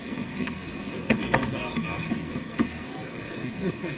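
Pool water lapping and sloshing right at the microphone against the pool wall, with a cluster of sharp splashy knocks about one and a half seconds in and another near the three-second mark.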